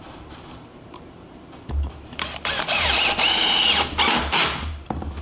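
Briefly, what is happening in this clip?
A KIMO 20V cordless drill driver in screw-driving mode driving wood screws into a wooden board.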